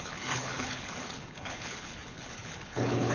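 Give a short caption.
Clear plastic bag crinkling and rustling as parts are handled.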